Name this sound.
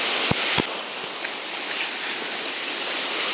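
surf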